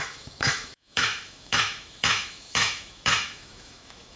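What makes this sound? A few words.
wood chopping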